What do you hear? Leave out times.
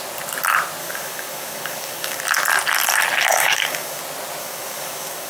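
Water poured from a small jug into a glass bowl of powder: brief trickling splashes.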